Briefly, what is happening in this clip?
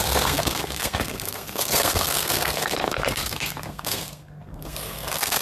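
Cross-stitch kit packaging crinkling and rustling as it is handled and opened.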